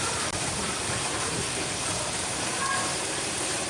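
Steady rushing of water in an outdoor koi pond, an even hiss without breaks.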